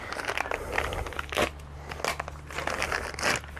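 Clear plastic bag crinkling as small metal floor tom leg brackets are handled in and out of it, with a few sharp clicks of metal parts knocking together.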